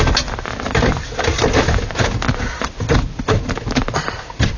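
Irregular clicks and knocks of hard plastic dashboard trim being handled and pushed into place around the steering column.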